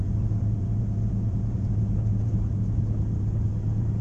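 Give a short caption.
Vehicle driving at steady speed on a paved road, heard from inside the cabin: a constant low engine hum with tyre and road noise.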